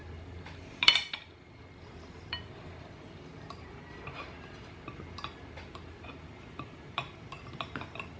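Kitchen dishes and utensils clinking: one loud ringing clink about a second in, then scattered lighter taps and clicks, over a low steady hum.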